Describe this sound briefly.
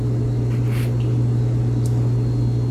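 Steady low hum of a fan or motor.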